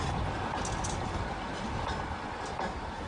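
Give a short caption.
Narrow gauge passenger coaches rolling past and drawing away: a steady low rumble of wheels on track with sharp irregular clicks as the wheels cross rail joints, slowly getting quieter.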